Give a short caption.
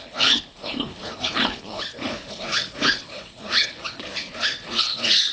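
Piglet squealing while held by hand.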